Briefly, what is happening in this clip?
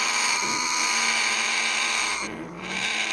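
African grey parrots calling from inside a nest box.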